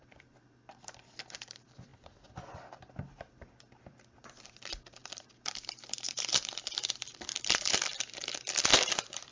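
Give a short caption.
Hands opening a trading-card box and handling the foil-wrapped pack inside: irregular rustling, crinkling and clicks of cardboard and foil.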